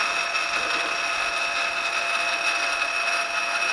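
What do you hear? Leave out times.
Metal lathe running while the cutting tool turns the outside of a bearing retainer blank on an expanding mandrel, with a steady machine whine throughout. The cut starts out interrupted.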